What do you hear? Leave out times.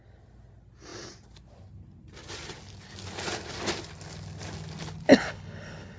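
Clothing rustling softly as garments are handled and packed away.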